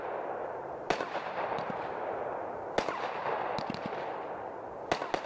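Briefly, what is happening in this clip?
Big Fireworks "The Great One" 500-gram aerial repeater cake firing shot after shot.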